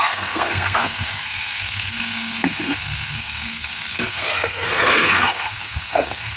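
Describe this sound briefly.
Oil sizzling steadily under boiled eggs and onion-pepper masala in a large kadai, as a long metal spatula stirs and scrapes the pan in repeated strokes. The stirring grows louder in a few stretches. It is the last frying of the dish before it is done.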